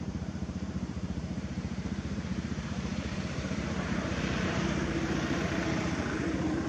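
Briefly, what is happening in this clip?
Road traffic running steadily.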